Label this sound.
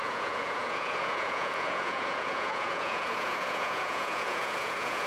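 diesel locomotive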